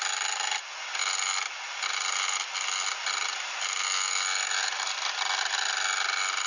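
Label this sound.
wood lathe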